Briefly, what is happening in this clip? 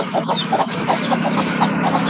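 Free-range hens clucking, with chicks peeping, in a continuous busy chatter.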